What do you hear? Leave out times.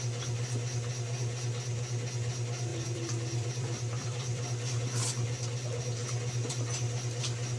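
A steady low hum, with faint small clicks and rustles of roast chicken being pulled apart by hand on a plastic-lined plate and chewed.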